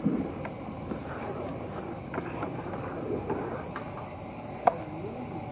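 Steady high chirring of insects in the background, with soft, irregular handling sounds of hands pressing stuffing into a roasted duck and a sharp click about four and a half seconds in.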